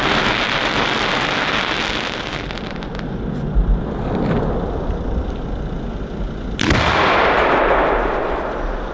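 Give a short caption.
Three 4-inch aerial display shells.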